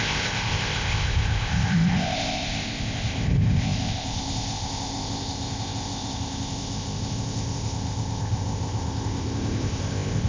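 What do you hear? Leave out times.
Toyota Land Cruiser 200 Series V8 diesel running through an aftermarket dual 3-inch stainless exhaust, working under load.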